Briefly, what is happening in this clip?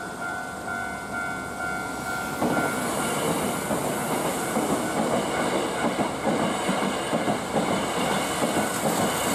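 Japanese level-crossing warning bell ringing steadily as a Hankyu Takarazuka Line train runs over the crossing.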